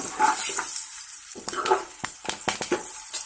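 Green chillies, curry leaves, mustard seeds and cumin sizzling in hot oil in an aluminium pot. A spatula stirs and scrapes the pot, and small pops and crackles are scattered through the sizzle.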